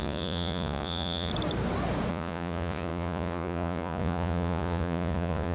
sunset 3 seas point Kaniyakumari. Known to be the southern most tip of the Indian Sub Continent where the Bay of Bengal, Indian Ocean and the Arabian Sea meet. known for pilgrimage and tourism is on the southernmost point of Indian sub-continent. An ancient temple of Goddess and Vivekanand Rock Memorial along with statue of Thiruvalluvar is the major attraction. This is also a Sunrise and Sunset point (Both)
Tamil Nadu, India, 28 October 2001